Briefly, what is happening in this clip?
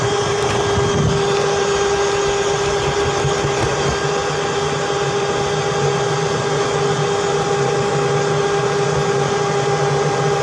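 Milwaukee cordless drill mixer running steadily with a paddle in a bucket, mixing a batch of self-leveling underlayment as the powder is poured into the water: a constant motor hum.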